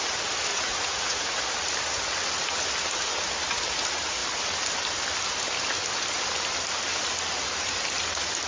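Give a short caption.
Steady rain falling: a continuous even wash of many small drop ticks.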